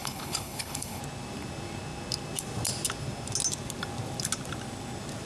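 Small metallic clicks and taps as a metal pin is worked into a spring balancer's swivel connection, with one sharper click about two and a half seconds in.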